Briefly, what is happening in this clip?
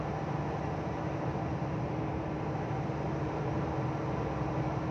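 Crew boat's onboard machinery running steadily: an unchanging drone with a low hum and a few steady tones.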